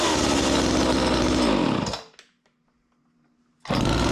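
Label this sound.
chainsaw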